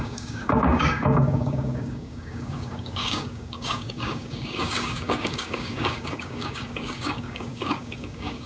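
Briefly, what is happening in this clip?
A person chewing food.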